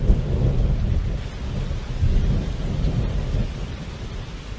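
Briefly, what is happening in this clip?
Thunderstorm: rolling thunder over steady rain.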